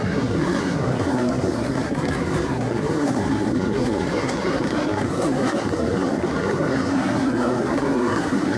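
A pack of Brisca F1 stock cars' V8 engines running at racing speed, a loud continuous din whose pitch wavers as the drivers lift and rev.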